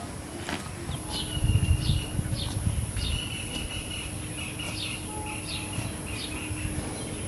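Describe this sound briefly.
Outdoor ambience: a steady high-pitched tone over scattered light clicks and taps.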